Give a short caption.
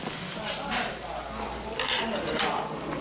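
Black-pork belly sizzling steadily on a tabletop grill plate, under close chewing.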